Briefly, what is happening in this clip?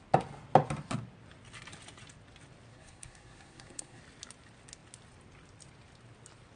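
Hands kneading, stretching and pulling old slime, making scattered sticky crackles, pops and tearing sounds.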